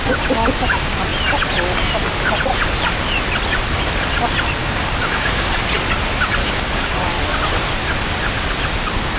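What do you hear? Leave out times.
Chickens clucking in short, scattered calls.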